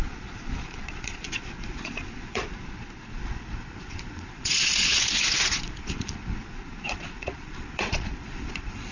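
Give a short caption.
Hard plastic bucket and its red plastic handle strap being handled: scattered clicks and knocks of plastic on plastic.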